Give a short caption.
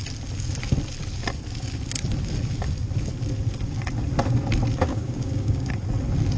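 Wind rumbling on the microphone of a bike-mounted GoPro action camera, with the bicycle rattling over paving stones.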